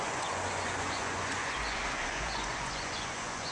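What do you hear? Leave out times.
Town street ambience.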